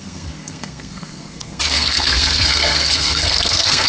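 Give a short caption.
Water from a hose trickling faintly into a utility sink.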